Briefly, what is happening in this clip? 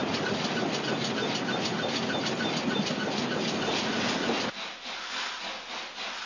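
Class 52 2-10-0 steam locomotive (TCDD 56 548, ex-Reichsbahn 52 7429) heard from inside its cab, first as a loud, dense clatter and hiss.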